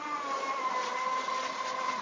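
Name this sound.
RC boat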